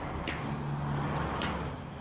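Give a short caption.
Road traffic going by.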